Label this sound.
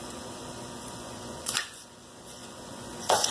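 epoxy dispensing gun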